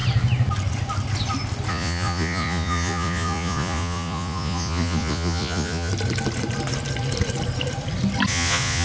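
Liquid poured from a bottle into a glass jar packed with whole chilies, trickling down among them. About three-quarters of the way through, a steady hiss sets in as white granules are poured onto the chilies.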